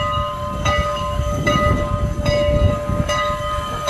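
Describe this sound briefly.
Strasburg Rail Road No. 89, a 2-6-0 steam locomotive, pulling away slowly.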